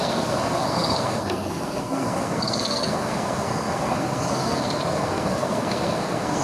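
Outdoor garden ambience: a steady background rush, with small birds chirping in short high calls every second or so, one of them a quick trill about two and a half seconds in.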